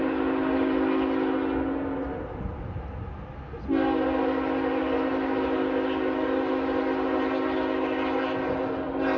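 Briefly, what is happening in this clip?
CSX freight locomotive's multi-chime air horn sounding a series of long blasts for a grade crossing as the train approaches.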